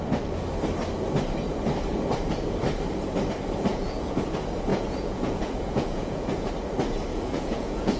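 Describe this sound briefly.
Inside a BR Class 142 Pacer railbus, its original Leyland TL11 diesel engine pulls under power, with the wheels clicking over the rail joints of jointed track.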